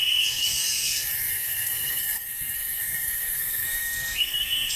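Cicadas droning steadily at a high pitch, with a louder call that rises in pitch and then holds, once at the start and again near the end.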